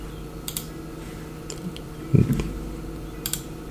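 Computer mouse clicks: two crisp press-and-release clicks, about three seconds apart, with a few fainter ticks between them as chart menus are operated. A short low sound comes about halfway through.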